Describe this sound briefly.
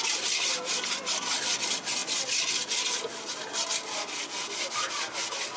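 A metal cooking pot being scrubbed by hand, quick, even scouring strokes grating against the inside of the pot.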